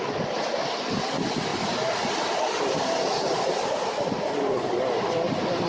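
Ocean surf breaking and washing up a sandy beach in a steady rush of noise.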